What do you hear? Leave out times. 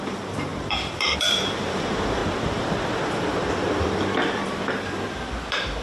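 A metal knife clinking against a plate while a cake is cut.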